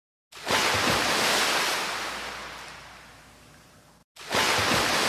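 Loud rushing noise, like surf or wind. It swells suddenly and fades away over about three and a half seconds, twice, and each time is cut off by a moment of dead silence.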